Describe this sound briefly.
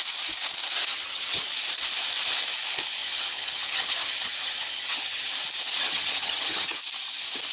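Granular cat litter pouring from a bag into a plastic litter box: a steady hiss with scattered sharp clicks and louder swells as the stream shifts.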